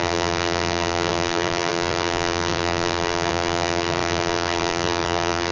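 Steady electrical hum with a constant hiss: a low drone with a fainter, higher tone above it, unchanging.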